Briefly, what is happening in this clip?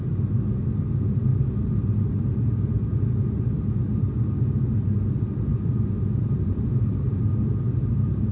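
Steady low drone of an ATR 42's twin turboprop engines and propellers, heard inside the passenger cabin in flight, with a faint steady whine above it.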